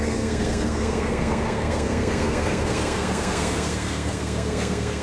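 An engine running steadily, a low even hum that holds its pitch throughout.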